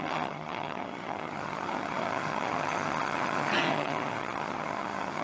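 Loaded pulpwood cars of a freight train rolling slowly past with a steady rumble of wheels on rail. Sharp knocks of wheels over rail joints come at the start, again about half a second later and, loudest, about three and a half seconds in.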